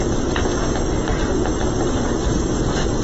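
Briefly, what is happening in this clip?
A few faint ticks and clicks from stiff 18-gauge craft wire being twisted around a metal wreath rail, among rustling deco mesh, over a steady background noise.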